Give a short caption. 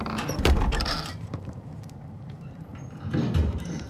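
Steady low blizzard wind with faint scattered ticks.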